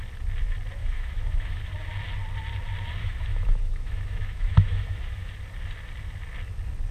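Wind buffeting a GoPro's microphone, a steady low rumble, with one sharp knock about four and a half seconds in.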